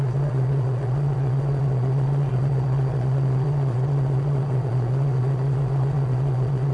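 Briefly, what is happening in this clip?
Helicopter running steadily: a loud, unbroken low hum with a faint high whine over it.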